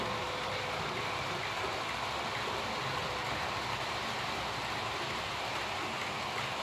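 H0 scale model train, a Talgo coach set behind a model electric locomotive, rolling along the track: a steady rushing noise of the wheels running on the rails, with a few faint clicks.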